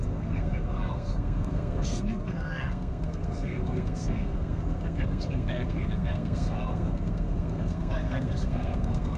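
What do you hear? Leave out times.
Cab noise of a Western Star 5700XE semi truck under way: a steady low engine and road rumble with a few steady hum tones. Voices or speech-like sounds come and go over it.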